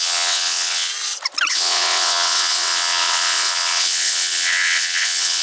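DeWalt 20 V cordless pressure washer running, its pump motor whining steadily under the hiss of the water jet from the turbo tip. The sound breaks off briefly just under one and a half seconds in, then carries on steadily.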